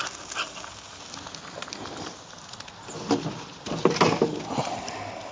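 Eggs sizzling in a square cast-iron skillet on a kettle grill, with a metal spatula scraping and clicking against the pan, loudest around three and a half to four and a half seconds in.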